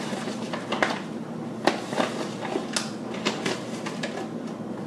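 Spoonfuls of dry pancake mix being scooped from a crinkly foil-lined bag with a measuring spoon: the bag rustles and the spoon makes a string of irregular light clicks and taps.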